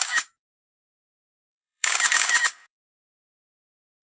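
Camera shutter sound: one short shutter burst just after the start, then a longer run of rapid shutter clicks about two seconds in, with dead silence between.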